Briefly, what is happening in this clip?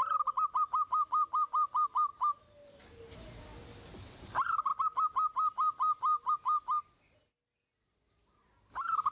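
Zebra dove (perkutut) singing.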